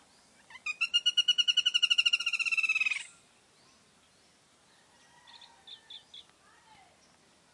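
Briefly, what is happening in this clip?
Black-rumped flameback (lesser golden-backed woodpecker) calls, each a fast run of loud repeated notes rising and falling in pitch.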